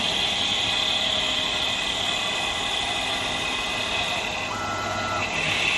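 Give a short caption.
Automatic wood lathe turning and cutting a wooden workpiece: steady machine running with a high cutting whine.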